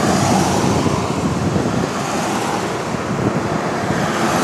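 A convoy of four-wheel-drive vehicles, including a Toyota Land Cruiser, driving past in close succession. Their engine and tyre noise makes a steady rush.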